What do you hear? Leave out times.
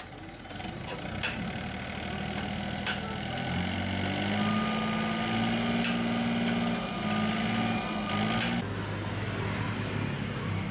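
A motor vehicle's engine running steadily out of sight.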